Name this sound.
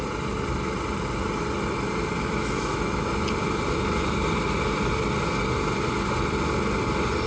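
diesel railcar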